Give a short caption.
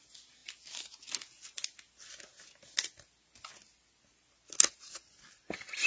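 Trading cards and their plastic and foil packaging being handled, giving faint scattered rustles and taps with a few sharper snaps.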